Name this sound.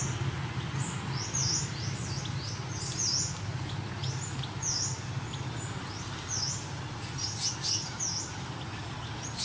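bird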